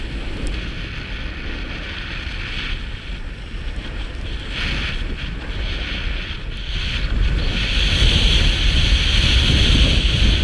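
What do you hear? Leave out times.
Wind buffeting the microphone, with the hiss and scrape of skis sliding over packed snow on a downhill run.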